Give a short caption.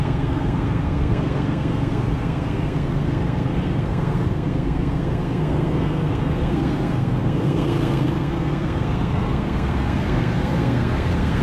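Motorcycle riding along a city road, its engine running steadily under a low, even rumble of road noise, with other traffic around it.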